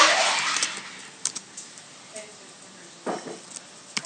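A few scattered keystrokes on a laptop keyboard, with a brief loud rush of noise right at the start.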